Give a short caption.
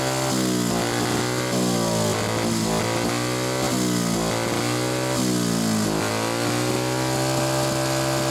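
Motorcycle engine revved hard again and again, its pitch climbing and dropping with each blip.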